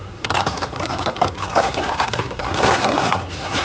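Plastic blister packs of die-cast toy cars clicking and rustling as a hand flips through them on store display pegs, in an irregular patter of small knocks.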